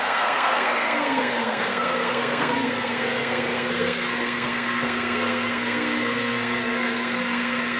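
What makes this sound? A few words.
milling machine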